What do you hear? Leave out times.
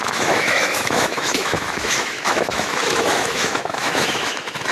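Footsteps of a person walking over shallow snow, rocks and dry grass on a mountain slope, in an uneven rhythm.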